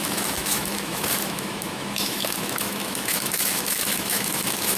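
Thin plastic bag crinkling and crackling in irregular small bursts as shredded salad is shaken out of it into a foam takeout box, over a faint steady low hum.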